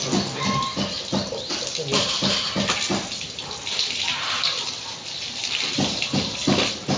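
Water splashing in a bucket and on a wet concrete floor during a hand car wash, with a few short, sharp sounds near the end.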